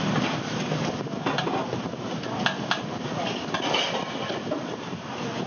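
Restaurant kitchen clatter: utensils and dishes clinking several times over a steady hiss.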